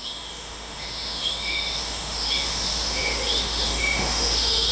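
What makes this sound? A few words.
birds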